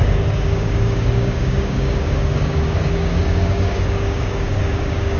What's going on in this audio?
Fortunately I don't live nearby, but not far from home there is a factory that manufactures motorhomes, that's the atmosphere, made of machines, hammer noise blowers and all kinds of activity.
factory, tunnel